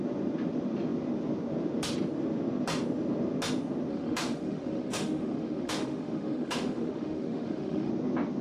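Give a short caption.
Hand hammer striking a glowing steel sword blade on an anvil.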